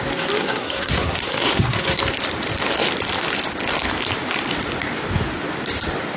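Foil-lined plastic snack packet crinkling and crackling as a small child's fingers rummage in it for pieces; a quick irregular run of crackles that stops shortly before the end.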